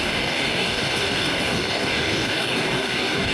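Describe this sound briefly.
Passenger coaches of an express train rolling past at speed.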